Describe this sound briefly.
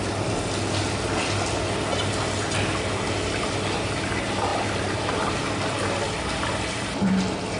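Kitchen tap running into a rice cooker's metal inner pot while rice is rinsed by hand, a steady rush of water.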